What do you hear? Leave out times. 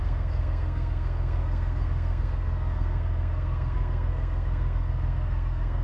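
Massey Ferguson tractor engine idling steadily.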